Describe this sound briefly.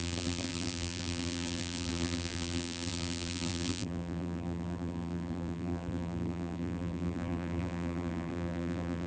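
Scallops and snow peas sizzling in a hot wok as they are stir-fried with a spatula, over a steady low hum.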